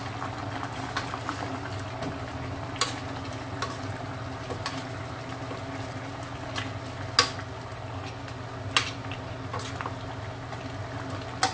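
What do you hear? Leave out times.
Beef stew boiling in a stainless steel pot.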